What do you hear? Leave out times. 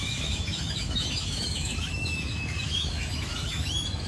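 Dense chorus of many birds chirping and calling together in the trees.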